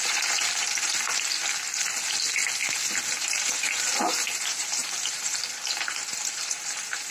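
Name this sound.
frying onions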